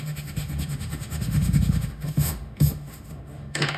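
Pencil eraser rubbing back and forth on paper, scrubbing out a pencil line, with a short sharp tap near the end.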